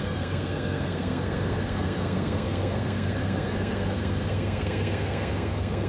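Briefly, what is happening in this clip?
Old car driving at highway speed, heard from inside the cabin: a steady engine drone with a thin high whine.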